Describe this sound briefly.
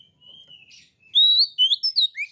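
Oriental magpie-robin (kacer) singing: loud phrases of rapid, varied high notes with quick up-and-down glides, about five phrases separated by short pauses.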